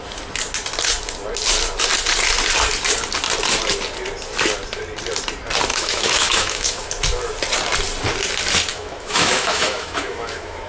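Foil wrapper of a trading-card pack crinkling and tearing as it is opened and handled, in irregular bursts of crackle.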